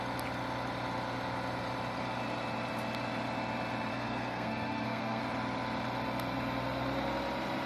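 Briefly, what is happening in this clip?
A boom truck's diesel engine runs steadily, a constant drone.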